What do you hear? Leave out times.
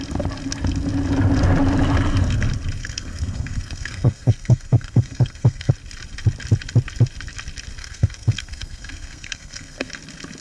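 Underwater sound picked up through an action camera's waterproof housing while a spearfisher swims: a continuous low rumble of water movement with many small clicks and knocks.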